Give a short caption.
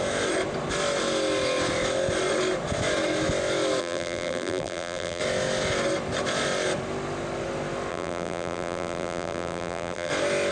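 Bench grinder's wire brush wheel spinning while a small engine valve is pressed against it in repeated spells to clean it. Each time, a harsh scratching rises over the motor's hum, and the hum sags slightly in pitch under the load.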